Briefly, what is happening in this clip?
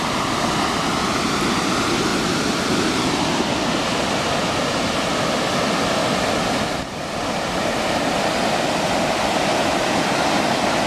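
Ocean surf breaking on a sandy beach: a continuous rush of white water from several rows of waves washing up the sand.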